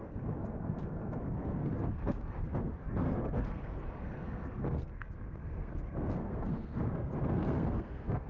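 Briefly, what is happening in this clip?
Mountain bike riding over a rocky dirt trail: loud wind buffeting on the camera microphone, with the tyres crunching over gravel and frequent sharp clicks and rattles from the bike over rough ground.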